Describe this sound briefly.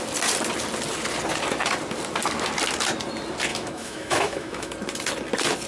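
Plastic card packaging and wrappers crinkling and tearing as trading cards are handled, with irregular sharp clicks and crackles.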